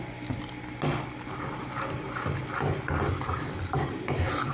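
Wooden spoon stirring thick, nearly ready jaggery caramel in a saucepan, with irregular scrapes and knocks against the pan about once a second.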